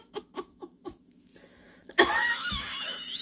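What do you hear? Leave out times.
A person laughing in short repeated bursts.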